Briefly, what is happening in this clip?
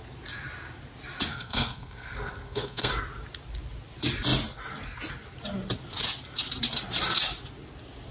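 Lemon slices being laid one by one onto a foil-lined baking sheet: irregular sharp taps on the foil-covered pan with soft foil rustling between them.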